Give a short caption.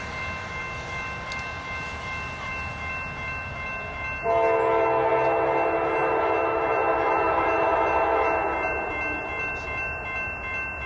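Approaching Norfolk Southern freight train led by GE Dash 9-44CW diesels.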